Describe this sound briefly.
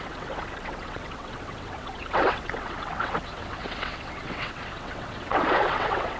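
A hooked salmon still fighting on the line, splashing and thrashing at the surface of shallow water in irregular bursts.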